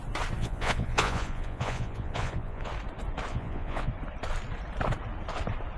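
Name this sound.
footsteps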